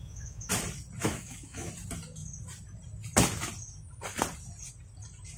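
A string of irregular crunches and rustles, the loudest about three and a half seconds in.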